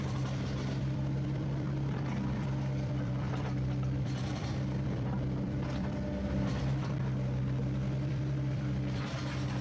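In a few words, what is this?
excavator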